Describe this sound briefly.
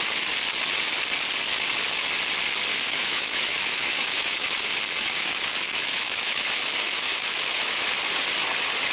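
Brothers Pyrotechnics Payback 500-gram firework fountain burning: a loud, steady hissing spray of sparks with dense crackling throughout.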